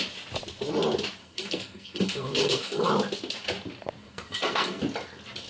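Labrador puppy making short, repeated vocal noises, with a few sharp clicks in between.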